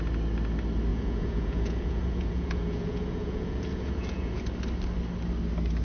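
Car driving, heard from inside the cabin: a steady low drone of engine and road noise, with a few light clicks.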